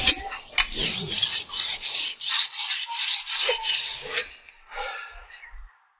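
Knife blade being sharpened on a whetstone: steel rasping back and forth on stone in quick regular strokes, about three a second, stopping about four and a half seconds in.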